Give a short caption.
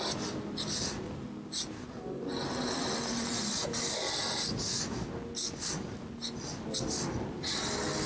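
Black felt-tip marker drawn across paper in faint, short scratchy strokes, one after another with brief pauses.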